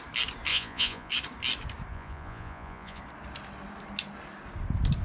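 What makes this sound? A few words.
ratchet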